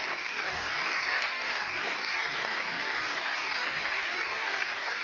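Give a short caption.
Large theatre audience applauding steadily and loudly.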